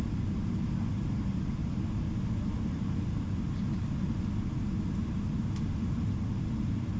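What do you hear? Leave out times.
Jet airliner cabin noise heard from a window seat: a steady low rumble of engines and airflow that does not change.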